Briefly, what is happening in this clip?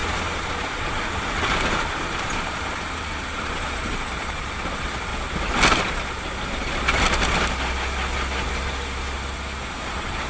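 Minibus engine drone and road noise heard from inside the cab while driving, with a few sharp knocks.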